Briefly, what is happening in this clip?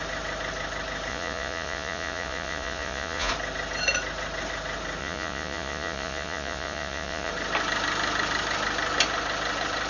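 Peugeot 1.6 HDi four-cylinder turbodiesel.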